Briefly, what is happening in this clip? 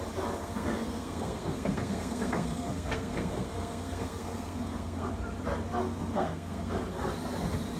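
John Deere tracked excavator's diesel engine running steadily under load while it works into the trees. Irregular knocks and cracks of breaking wood and clanking steel come and go over the engine.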